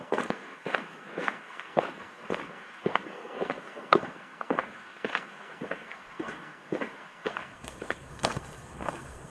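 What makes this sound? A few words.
footsteps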